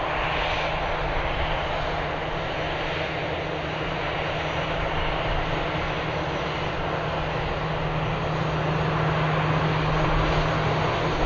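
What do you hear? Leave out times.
Jet airliner's engines running at taxi power: a steady rushing whine with a low hum beneath it.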